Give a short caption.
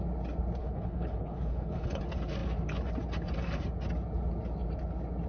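Steady low hum inside a car, with scattered short rustles and clicks of food wrappers and containers as two people eat.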